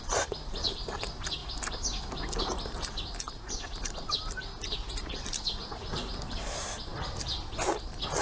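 Noodles slurped into the mouth, in two pairs of loud slurps near the start and near the end, with quieter chewing and mouth sounds between them. Birds chirp in the background.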